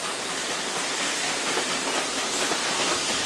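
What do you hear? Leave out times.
NSW steam locomotive 3801, a streamlined C38-class Pacific, hissing steam as it pulls a passenger train away.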